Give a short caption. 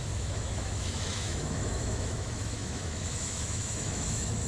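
Wind buffeting the microphone over the steady low rumble of the boat's engines, with water rushing along the hull.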